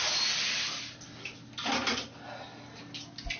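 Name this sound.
shower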